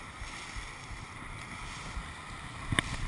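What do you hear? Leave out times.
Wind and handling rumble on the camera's microphone as it moves through brush.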